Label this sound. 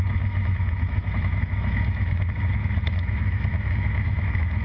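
motorcycle engine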